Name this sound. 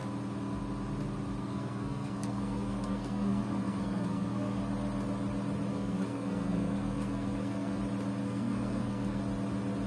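hum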